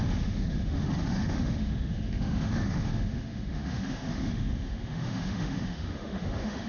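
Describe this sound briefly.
Empty open-top coal hopper cars of a CSX freight train rolling past.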